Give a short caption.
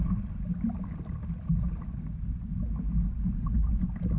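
Wind buffeting the camera microphone and water sloshing and slapping against the hull of a Hobie sailing kayak under way, a steady low rumble broken by a few sharp knocks.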